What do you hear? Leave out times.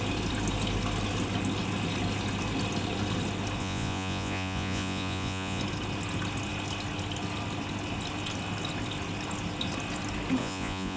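Arcelik 7103 front-loading washing machine filling with water: a steady rush of water running into the still drum, with a steady low hum underneath.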